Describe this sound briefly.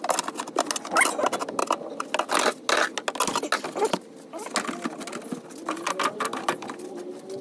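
Plastic cowl panel and its rubber seal on a 2011 Toyota Sienna being pried and pulled off the car, with many irregular clicks and snaps as retaining clips let go, and short creaks of flexing plastic.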